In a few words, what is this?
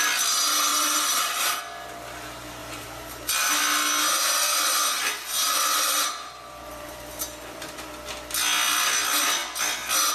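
tile saw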